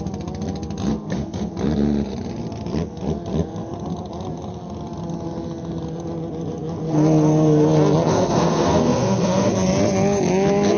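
Thai longtail racing boat engines running at high revs as the boats speed past. First one boat moves off and gets quieter. About six and a half seconds in, a closer boat's engine comes in louder at steady high revs, its pitch rising slightly near the end.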